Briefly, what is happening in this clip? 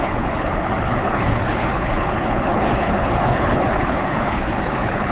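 A cricket chirping in a steady, evenly repeated high pulse, over a constant low background hum.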